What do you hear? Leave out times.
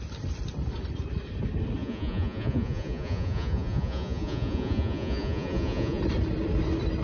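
Passenger train cars rolling past on jointed track, their wheels rumbling and clattering on the rails, growing steadily louder.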